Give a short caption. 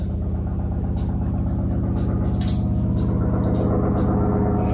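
A motor vehicle's engine running steadily and slowly growing louder.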